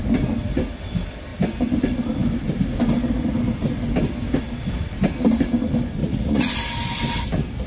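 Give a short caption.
LNER InterCity 225 train of Mark 4 coaches, propelled by Class 91 electric locomotive 91114, rolling past with a steady low rumble.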